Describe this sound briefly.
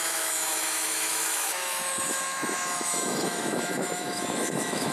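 Engine of a Twist 60 3D radio-controlled aerobatic model airplane running.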